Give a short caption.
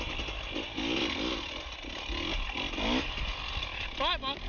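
Single-cylinder dirt bike engine being ridden along a rough trail, its revs rising and falling over and over as the throttle is worked on and off.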